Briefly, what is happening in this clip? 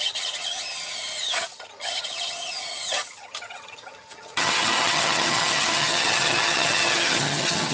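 Corded electric drill boring into the aluminium top of a fuel cell in about ten short bursts, with a squealing bit of wavering pitch.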